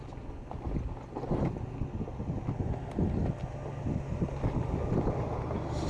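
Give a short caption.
Zero FX electric motorcycle rolling slowly over a rocky gravel road: its tyres crackle over loose stones, with wind on the microphone and a low steady hum.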